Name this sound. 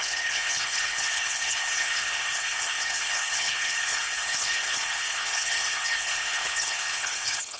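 battery load tester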